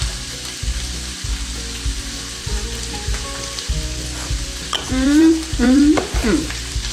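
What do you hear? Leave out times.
Food frying in a skillet on a gas range, a steady sizzle with stirring.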